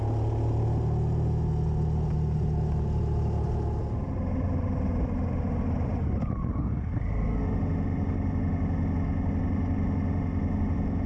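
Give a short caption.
Honda Africa Twin 750 motorcycle's V-twin engine running under way, its pitch rising and falling as the revs change through the bends, over steady wind and road noise.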